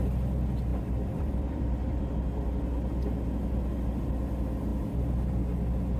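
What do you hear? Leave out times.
Peterbilt semi truck's diesel engine droning steadily at highway cruising speed, with tyre and road noise, heard from inside the cab.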